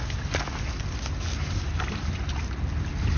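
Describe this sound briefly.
Steady low rumble of wind on the microphone, with scattered short rustles and knocks of handling as a plastic bucket is carried through long grass.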